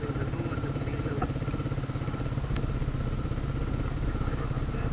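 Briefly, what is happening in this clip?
Motorcycle-taxi engine running steadily while riding along, heard from on the bike.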